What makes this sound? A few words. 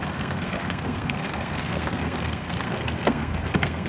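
rain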